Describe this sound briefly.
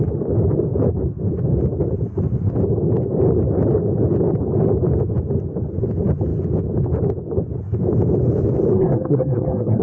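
Wind buffeting the microphone: a steady, loud rumble with no distinct events.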